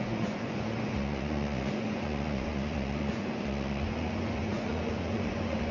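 Cummins diesel generator set running steadily: a constant machine drone with a steady hum through it.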